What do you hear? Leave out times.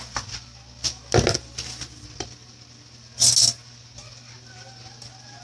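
Kitchen handling sounds: sharp clicks and knocks.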